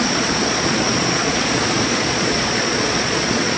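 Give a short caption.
Steady rush of flowing water, as of a stream, with a steady high-pitched whine over it.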